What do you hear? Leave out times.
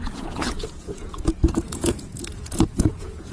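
A horse chewing tree bark: irregular crunching and snapping bites.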